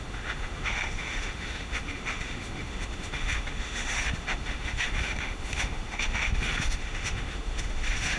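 A person breathing hard close to the microphone in short, irregular breaths, over low rumbling handling noise from a handheld camera.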